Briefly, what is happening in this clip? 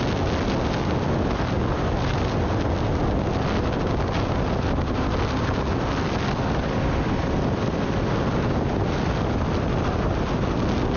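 Kawasaki Ninja ZX-10R's inline-four engine running at a steady speed, buried under heavy wind rush on the microphone.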